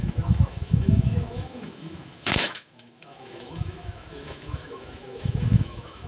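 A single sharp crack about two and a half seconds in: a 4.5 mm air rifle pellet striking and knocking away a small glass medicine vial. Low rumbling comes and goes before and after it.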